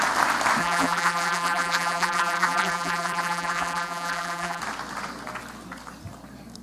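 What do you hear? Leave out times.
Audience applauding.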